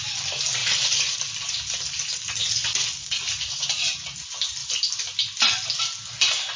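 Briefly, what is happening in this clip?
An egg frying in hot oil in a wok.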